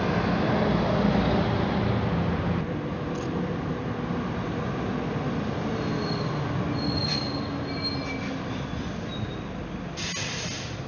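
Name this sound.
bus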